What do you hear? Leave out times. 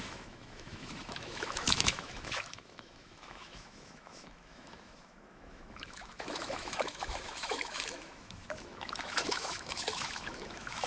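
Hooked rainbow trout splashing and thrashing in shallow river water as it is played in and a landing net is pushed into the water.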